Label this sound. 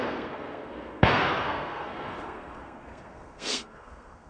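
shotgun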